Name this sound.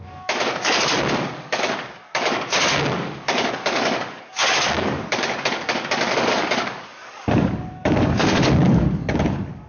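machine gun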